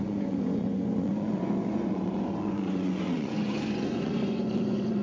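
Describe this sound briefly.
Jet boat engine running hard, its pitch swinging up and down as the boat is throttled through tight slalom turns, over a steady engine drone.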